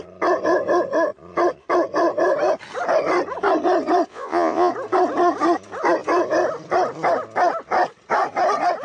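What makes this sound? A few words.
dog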